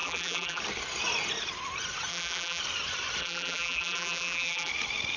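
Axial SCX10 RC scale crawler's electric motor and gearing whining at a high pitch that wavers up and down with the throttle, then holds steady near the end.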